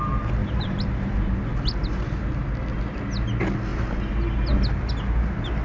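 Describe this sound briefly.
Poultry flock: chickens clucking and many short high peeps throughout over a steady low hum.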